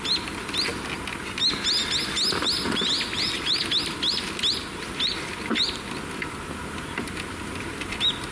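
Small songbird calling: a quick run of short, high chirps about three a second, starting about two seconds in, then a few single chirps. A few faint clicks come in between.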